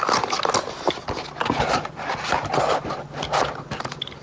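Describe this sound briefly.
Hands unpacking a boxed wrench multi-tool: irregular clicks, rustles and small knocks from the box, its packaging and the tool.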